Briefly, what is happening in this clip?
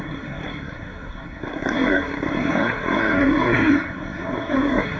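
Suzuki RM-Z450 dirt bike's four-stroke single-cylinder engine being ridden, the throttle opened and closed again and again so the pitch climbs and drops several times.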